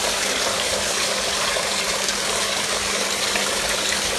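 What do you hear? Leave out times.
Water running and trickling steadily during a water change in a snail breeding pond.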